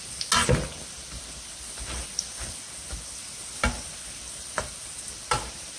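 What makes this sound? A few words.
frying pan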